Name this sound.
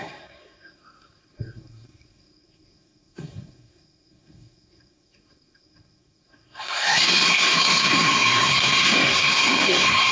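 machine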